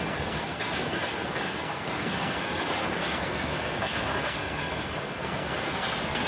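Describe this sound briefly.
Freight train wagons, tank cars and open gondolas, rolling steadily past with a continuous clickety-clack of wheels over rail joints.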